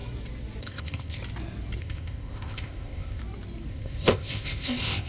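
Close-up wet chewing and lip-smacking of a person eating a fried chicken sandwich, with small clicks throughout and a louder noisy stretch about four seconds in, over a steady low hum.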